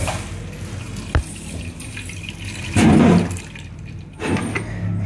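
Thick ground paste pouring from a mixer-grinder jar into a plastic mesh strainer over a bowl, with liquid splashing and dripping. A sharp tap comes about one and a half seconds in, and a louder thump follows around three seconds in as the jar and strainer are handled.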